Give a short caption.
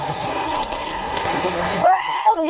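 Zipline trolley pulley running along a steel cable, a steady whirring rush.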